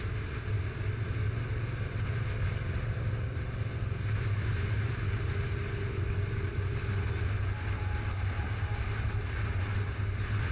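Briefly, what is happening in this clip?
Onboard sound of a motorcycle cruising at road speed.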